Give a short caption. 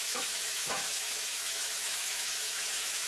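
Chopped onion, capsicum and tomato sizzling in hot oil in a frying pan, with a wooden spatula knocking and scraping against the pan a few times as they are stirred.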